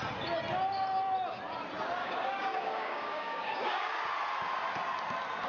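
Live basketball game sound in a gym: a basketball bouncing on the hardwood court amid many overlapping shouting crowd voices.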